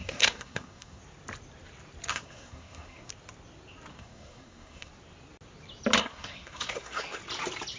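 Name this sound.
water splashing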